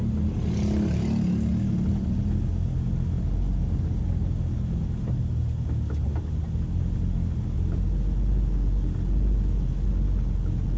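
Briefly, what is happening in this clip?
Mitsubishi L300 pickup's diesel engine running steadily under way, heard from inside the cab as a constant low drone.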